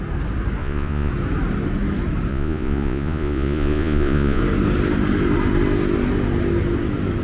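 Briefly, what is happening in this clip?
Busy road traffic of motorcycles and cars running past.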